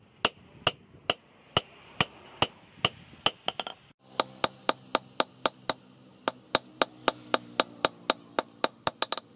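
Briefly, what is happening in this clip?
Hand hammer forging a red-hot steel knife blade, cut from a bearing race, on an anvil.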